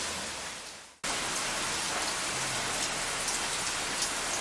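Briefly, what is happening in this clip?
Heavy rain of an approaching typhoon falling steadily.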